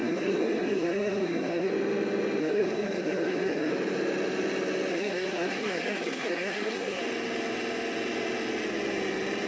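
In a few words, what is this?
RC vehicle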